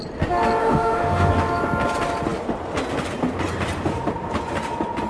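A train sounds a chord whistle for about two seconds. Then comes the rumble and rhythmic clatter of its wheels on the rails as it passes.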